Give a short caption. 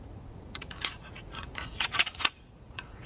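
A pair of deer antlers clashed and ground together in short bursts of sharp clacks and ticks, about seven bursts with pauses between. This is rattling, which mimics two bucks sparring to draw in a buck.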